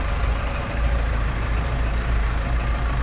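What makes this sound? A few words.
tractor engine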